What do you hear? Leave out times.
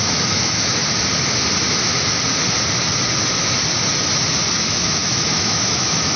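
Steady rushing of fast-flowing floodwater, an even, unbroken roar.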